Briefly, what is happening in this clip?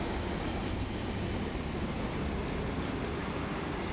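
Express passenger train of 25Z coaches passing at speed: a steady rumble and rush of wheels on rail, with a few faint clicks.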